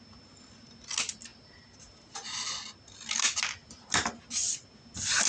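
Small scissors snipping white cardstock in a series of short cuts, the first about a second in, trimming its corners at an angle.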